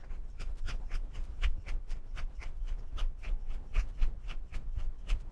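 Wooden pepper mill being twisted by hand, grinding peppercorns in a quick, even series of crunching clicks, about four to five a second.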